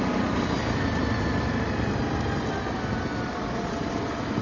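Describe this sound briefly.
Yamaha ATV's engine running as the quad is ridden at low speed.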